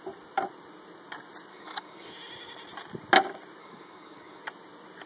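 Several short knocks and clicks as gloved hands pick small items out of an empty hive-top feeder tray and set it up. The loudest knock comes near the end.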